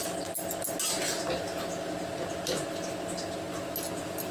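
Steel spoon clinking and scraping against a steel kadai while stirring a thick curry. A few sharp clinks come in the first second and a couple more later, over a steady low hum.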